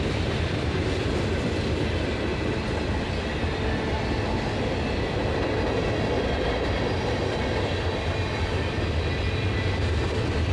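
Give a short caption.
Freight train rolling past at close range, its wheels clacking over the rails above a steady low rumble.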